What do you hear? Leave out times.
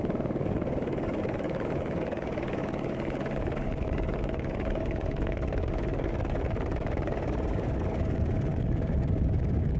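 Steady helicopter engine and rotor noise, as heard from aboard, with a constant hum through it.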